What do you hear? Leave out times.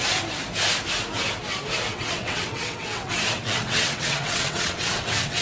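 Wooden tabletop being sanded by hand with quick back-and-forth rubbing strokes.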